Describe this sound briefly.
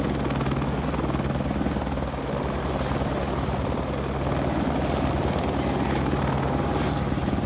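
Helicopter hovering close overhead, its rotor chopping steadily while it holds an underslung load on a long line.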